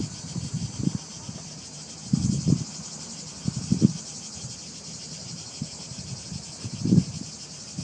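A steady, high, finely pulsing chorus of cicadas in sunlit scrub, with scattered low thumps that grow louder near the end.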